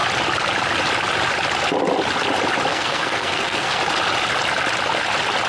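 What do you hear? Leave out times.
Shallow muddy water flowing and trickling steadily.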